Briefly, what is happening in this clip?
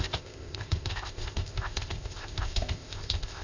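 Stylus writing on a tablet screen: a string of light, irregular taps and scratches as words are handwritten, over a low steady hum.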